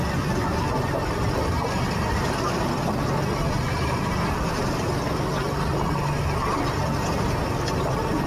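Boat outboard motor running steadily at trolling speed, a constant low hum, with the wash of water and wind against the hull underneath.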